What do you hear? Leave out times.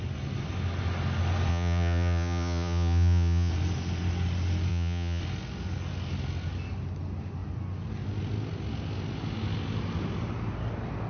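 Road traffic.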